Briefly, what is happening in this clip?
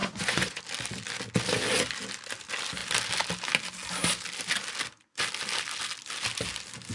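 Plastic and packing material crinkling and rustling with sharp crackles as it is pulled out of a cardboard box.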